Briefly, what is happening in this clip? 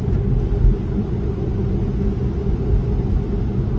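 Tyre and road noise inside a moving Tesla electric car's cabin on wet pavement: a steady low drone with no engine note.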